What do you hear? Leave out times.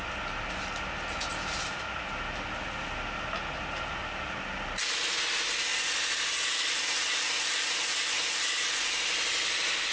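Large fine-grinding wheel of a knife-sharpening stand running with a steady hum.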